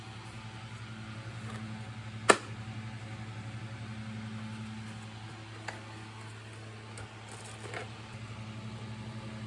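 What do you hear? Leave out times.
Plastic parts of a vacuum cleaner's housing being handled and fitted by hand: scattered sharp clicks and knocks of plastic, bunched in short clusters, over a steady low hum.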